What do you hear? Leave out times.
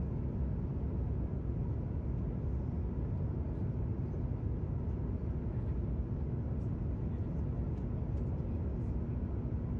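Steady cabin noise of a Boeing 737 MAX 9 descending, heard from a window seat over the wing: a loud, even rumble of airflow and its CFM LEAP-1B engines.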